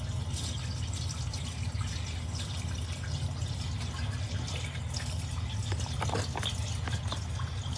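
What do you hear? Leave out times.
Water running and dripping inside an in-ground drain pipe: a light trickle over a steady low rumble.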